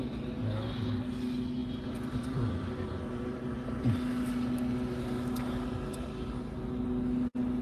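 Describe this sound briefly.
Car interior noise: a steady engine hum over a low rumble.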